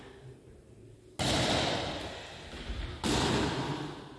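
Two hard punches from a boxing glove smacking into focus mitts, a little under two seconds apart, the first the louder, each trailing off in the echo of a large hall.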